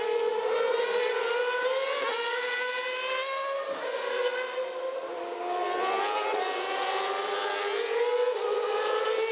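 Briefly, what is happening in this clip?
2012 Formula One cars' 2.4-litre V8 engines accelerating hard past the fence.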